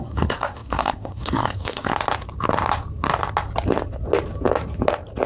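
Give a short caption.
School chalk being bitten and chewed: a dense run of sharp, irregular crunches and crackles as pieces of chalk are bitten off and ground between the teeth.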